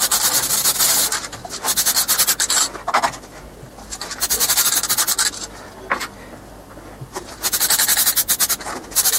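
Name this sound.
spray can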